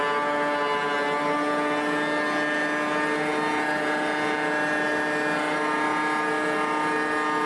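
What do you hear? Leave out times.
Router table with four 2-1/4 hp routers and a power feeder running with a steady, loud whine while a board is fed through the bits.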